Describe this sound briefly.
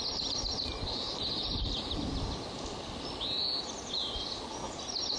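Bird calls.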